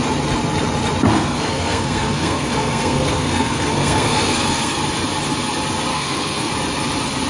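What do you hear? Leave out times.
Sawmill band saw running and cutting through a very large log, a steady hissing noise.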